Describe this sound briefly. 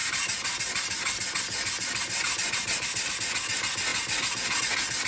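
Steel card scraper, held upright in a wooden block, rubbed rapidly back and forth on the broad face of a sharpening stone, making a continuous scraping rasp. The edge is being ground flat and square.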